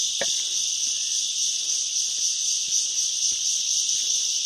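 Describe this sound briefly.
Steady chorus of forest insects, a high buzz that pulses rapidly and evenly. Scattered light clicks run under it.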